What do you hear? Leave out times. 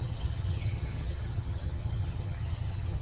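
Forest ambience: a steady high insect drone with short bird chirps scattered through it, over a constant low rumble.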